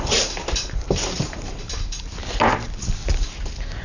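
Handling noise from a guitar cable being pulled and dragged across the floor: scattered light rustles and knocks, with one short, louder sound about two and a half seconds in.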